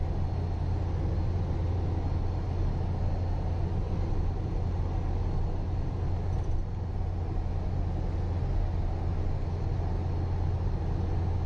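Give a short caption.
A truck's engine running steadily as it drives a rough dirt road, heard from inside the cab as a loud, deep, even drone with road noise over it.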